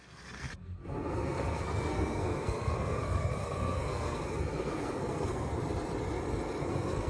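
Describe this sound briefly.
A large DeWalt angle grinder grinding a steel pipeline joint, a steady high whine over a gritty grinding noise.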